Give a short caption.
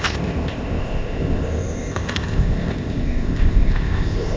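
Heuliez Access'Bus GX 127 city bus's diesel engine running at a stop: the revs settle and hold steady.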